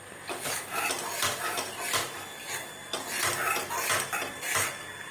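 Perforated metal ladle clinking and scraping against a metal kadai while stirring grated coconut in sugar syrup, in irregular knocks about once or twice a second.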